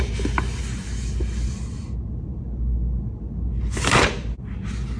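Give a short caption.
Packaging and a paper manual handled by hand: rustling in stretches.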